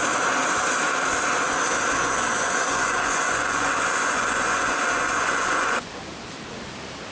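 Oxy-acetylene torch flame hissing steadily as it heats a seized alternator bolt; the hiss cuts off suddenly about six seconds in, leaving only faint background.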